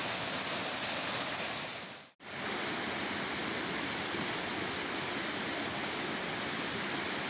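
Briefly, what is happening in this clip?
Mountain stream rushing over rocks in small cascades and waterfalls, a steady rush of water.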